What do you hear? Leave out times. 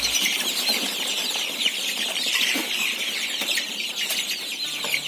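A crowded brooder of three-week-old cockerel chicks peeping: a dense, unbroken chorus of short, high, falling peeps. The flock is nervous, startled by the keeper's presence.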